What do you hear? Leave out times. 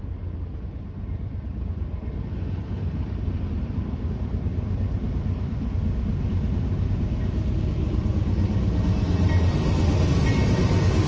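BNSF diesel freight locomotive approaching and passing.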